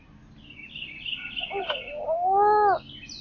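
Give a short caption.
Wild birds calling.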